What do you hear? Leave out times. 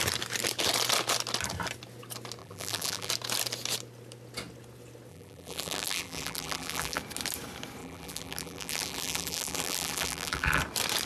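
Scissors cutting open plastic shipping packaging, with the plastic crinkling and tearing in several spells as it is opened and handled.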